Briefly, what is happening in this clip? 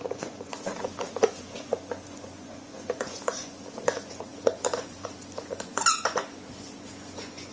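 Puppy gnawing and mouthing a spiky rubber ring toy: scattered short clicks and scrapes of teeth and paws on the rubber.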